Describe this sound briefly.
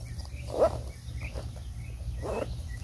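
Small birds chirping in short, repeated notes over a low, steady outdoor rumble.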